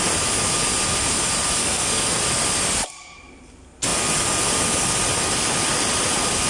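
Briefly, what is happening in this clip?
Air ratchet running down camshaft bearing cap bolts.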